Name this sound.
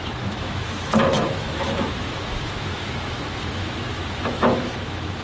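kindling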